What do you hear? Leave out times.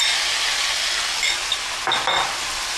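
Noodles in sweet soy sauce sizzling in hot oil in a nonstick frying pan as they are tipped in and stirred with a nylon spatula.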